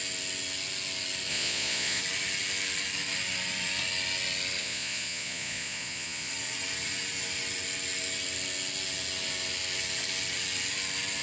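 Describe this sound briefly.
A miniature steam speeder's one-cylinder, single-acting steam engine running fast as the car circles its track, a steady rapid mechanical rattle over a high hiss.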